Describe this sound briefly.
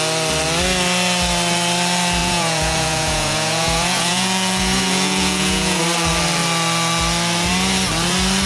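Two two-stroke chainsaws, a Stihl and a Poulan Pro, cutting through the same log at once under load. Their two engine notes run at different pitches and waver up and down as the chains bite into the wood.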